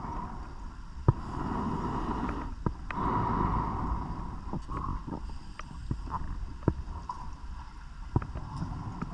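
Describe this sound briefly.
Scuba diver's breathing heard underwater.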